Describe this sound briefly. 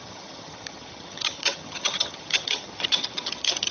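Ratchet strap being tightened: the ratchet handle is worked in strokes and gives sharp metallic clicks.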